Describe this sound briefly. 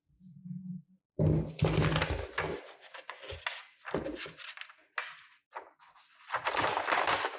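Steel scissors cutting through a sheet of painted paper.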